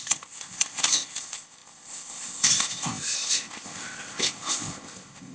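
Mini desktop foosball table rattling and clicking as the metal rods are spun and slid and the little players knock the small ball around, an irregular metallic clatter.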